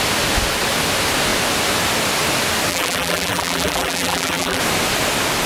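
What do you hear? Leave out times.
Steady rushing of a waterfall, its water pouring down between icicle-hung cliffs in a partly frozen icefall.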